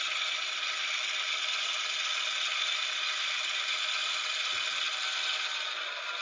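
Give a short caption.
Sampled EMD 16-567C non-turbocharged diesel engine sound played by an ESU LokSound 5 Micro decoder through a tiny 8x12 mm speaker in an N scale SD7. It sounds thin and rattly with no bass, steady.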